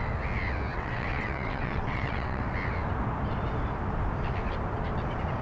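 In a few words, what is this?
crow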